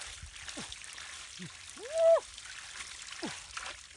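Wet mud and water squelching and trickling as mud is scooped by hand into a plastic crate, with several short squelchy tones that drop quickly in pitch. About two seconds in comes one loud, short tone that rises and then falls.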